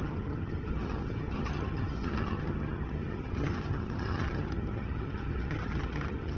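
Wind buffeting the microphone on a moving chairlift, a low rumble with a steady hum from the lift running. A few short knocks come in the middle.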